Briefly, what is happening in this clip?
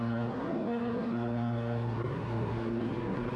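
Toro TimeCutter MyRide zero-turn mower's engine running at full throttle while mowing grass: a steady drone whose pitch wavers slightly a few times.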